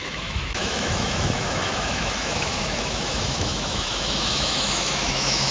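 Heavy rain falling on an asphalt road while a pickup truck drives past on the wet surface, its tyres hissing through the water. The hiss falls in pitch near the end as the truck goes by.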